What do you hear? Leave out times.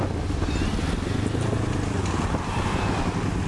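Motorcycle engine running under way, its pitch rising and falling with throttle and gear changes.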